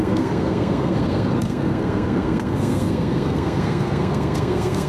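Steady road and engine noise heard inside a car's cabin while driving at highway speed, with a sharp knock about one and a half seconds in.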